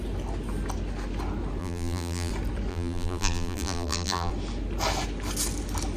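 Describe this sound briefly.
Close-up eating of a sauced chicken wing: chewing and gnawing at the bone.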